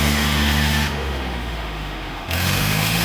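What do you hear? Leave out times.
Diesel tractor engines of a John Deere 5210 and a Swaraj 855 running at full throttle under heavy load in a tug-of-war pull.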